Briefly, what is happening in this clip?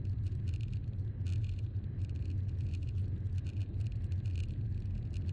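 Bicycle rolling along a tarmac road: a steady low rumble of tyres and wind on the microphone, with many small rattles and clicks from the bike.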